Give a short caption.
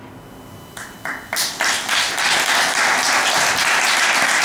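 Audience applauding.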